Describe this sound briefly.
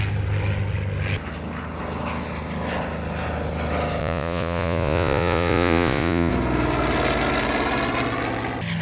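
World War II fighter piston engines, a P-51 Mustang's Merlin V-12 and an F4U Corsair's radial, running steadily on low flybys, the tone sweeping up and down as each plane passes.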